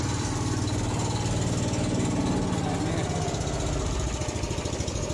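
Small single-cylinder engine of a river car-ferry raft running steadily with a fast, even chug, easing off about four seconds in.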